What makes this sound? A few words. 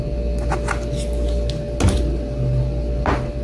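paint tube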